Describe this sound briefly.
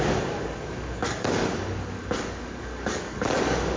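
Aerial fireworks bursting overhead: about a dozen sharp bangs at an irregular pace, sometimes two in quick succession, each trailing off in a short echo.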